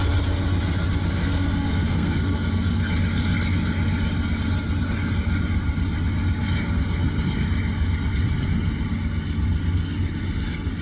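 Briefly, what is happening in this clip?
Norfolk Southern GE AC44C6M diesel-electric locomotive pulling away under power, with a steady low engine drone and the noise of steel wheels on rail. The sound slowly fades as it recedes.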